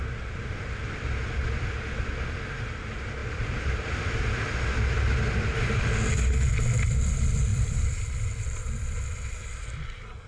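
Wind buffeting the microphone during a fast downhill longboard run, over the hiss of urethane longboard wheels rolling on wet asphalt. A higher hiss joins for about four seconds around the middle, where it is loudest, and the rush eases off near the end.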